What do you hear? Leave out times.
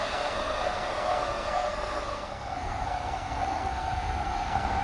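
JR East electric trains running past at speed on straight track.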